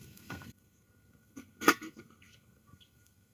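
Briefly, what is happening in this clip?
Wood fire crackling with a low rumble of flame.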